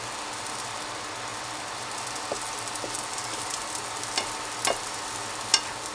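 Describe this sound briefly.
Pancake batter sizzling in a nonstick frying pan: a steady hiss with small crackles.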